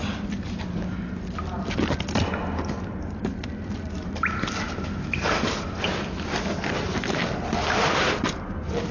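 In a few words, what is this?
man's voice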